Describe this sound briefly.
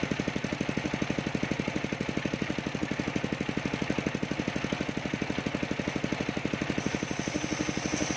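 Large table-mounted circular saw ripping a waru (sea hibiscus) log lengthwise into battens, running steadily with a motor's drone and a rapid fine pulsing beneath.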